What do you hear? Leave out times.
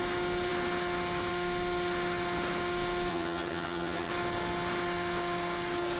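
Electric motor and propeller of a foam RC model plane, heard from its onboard camera.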